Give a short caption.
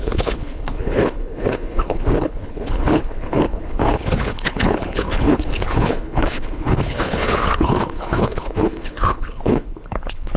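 Close-miked crunching and chewing of crushed ice mixed with passion fruit pulp: a dense, continuous run of crisp crackles.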